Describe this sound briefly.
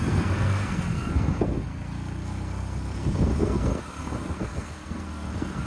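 Road noise from a moving motorcycle: engine running and wind rushing over the microphone.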